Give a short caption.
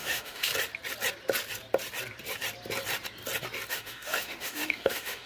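Hand-held pestle crushing and rubbing garlic, dried red chillies and fish on a ridged grinding stone (shil-nora).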